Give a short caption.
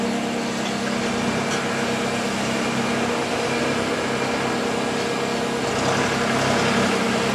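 Boeing 727's Pratt & Whitney JT8D turbofan engines running at idle as the jet taxis slowly, a steady jet drone with a few held tones and no change in power.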